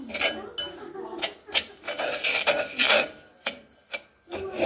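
A metal fork scraping and stirring dry granulated sugar around a non-stick pan: a gritty rasping rub in irregular strokes, the sugar not yet melted. The strokes pause briefly about four seconds in.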